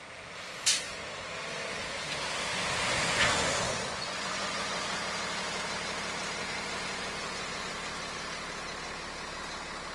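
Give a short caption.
2011 Freightliner M2 dump truck with a Cummins ISC diesel.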